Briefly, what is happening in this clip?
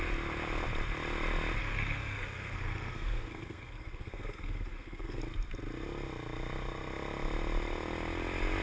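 KTM 390 Duke's single-cylinder engine heard from the rider's position while riding.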